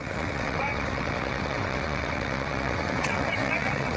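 Cummins M11 inline-six diesel engine of a semi-truck running steadily, a loud, even rumble with no revving.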